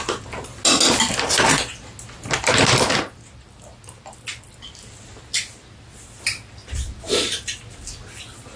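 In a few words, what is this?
chopsticks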